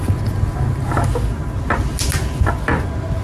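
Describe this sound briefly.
Small plastic headband parts being handled and fitted together: quiet tapping and rubbing.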